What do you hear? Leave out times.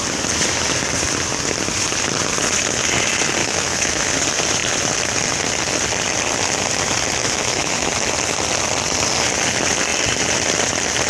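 Steady rain falling, a dense even patter of drops on flooded, muddy ground.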